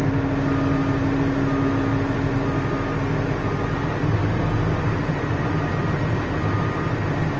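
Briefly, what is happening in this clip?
Truck engine running, heard from inside the cab.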